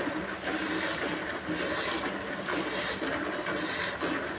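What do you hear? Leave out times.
Hand milking: milk squirting from the teats into a plastic bucket of frothy milk, a steady hissing with quick small pulses.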